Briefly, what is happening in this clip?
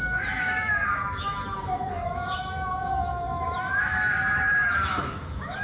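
Cat yowling: a series of long, drawn-out, wavering cries one after another.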